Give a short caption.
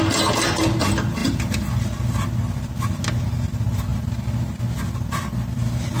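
Braided stainless-steel flexible hoses of a mixer tap rubbing and clicking against the fitting as they are handled and screwed into the tap base.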